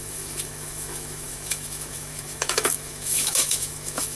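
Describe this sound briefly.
Dough being hand-grated on a flat metal grater: faint scraping.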